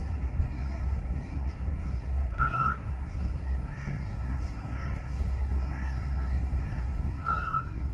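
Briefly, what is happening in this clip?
Outdoor garden ambience: scattered short bird calls over a steady low rumble, with two louder short calls in the later part.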